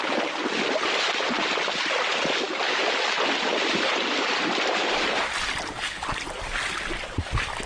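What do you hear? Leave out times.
Dense shrubs and grass rustling and swishing against legs and clothing as someone pushes through them on foot, a continuous crackling brush of leaves and twigs.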